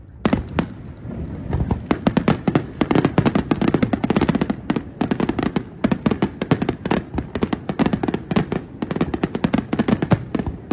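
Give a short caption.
Aerial fireworks display: a few separate bangs.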